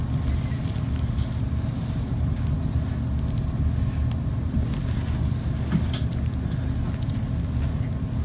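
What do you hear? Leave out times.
Steady low background hum, with a few faint scattered clicks.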